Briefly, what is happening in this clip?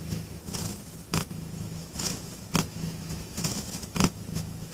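Mother cat and her nursing newborn kittens making faint, irregular clicks and rustles.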